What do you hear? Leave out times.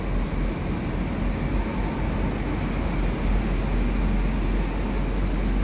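Renfe Cercanías electric train running into the station and slowing to a stop, a steady rumble of wheels and motors.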